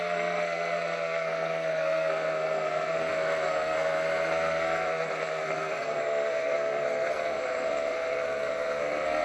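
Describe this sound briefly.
Honda NSR150's two-stroke single-cylinder engine running under way, its pitch rising and falling with the throttle.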